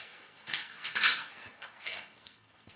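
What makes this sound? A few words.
heat gun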